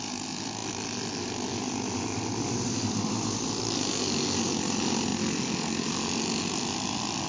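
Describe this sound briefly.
A pack of dirt-oval racing go-karts running laps, their small engines buzzing together without a break, the sound swelling and fading several times as the pack sweeps past.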